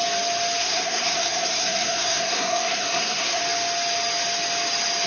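Electric balloon pump running steadily with a high, even whine over a rush of air, inflating a latex balloon.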